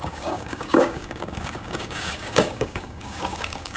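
Small cardboard card box being pried and torn open by hand: rustling and scraping of the cardboard, with two sharp knocks, one about a second in and one a little past halfway.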